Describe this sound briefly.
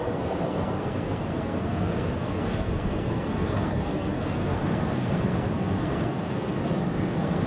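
Yokosuka Line E235-series electric train pulling out, its motor whine rising slowly in pitch, with high wheel squeals.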